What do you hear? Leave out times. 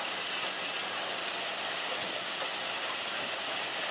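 Rail-mounted ballast cleaning machinery working on the track: a steady, unbroken mechanical noise and hiss with a faint high whine running through it.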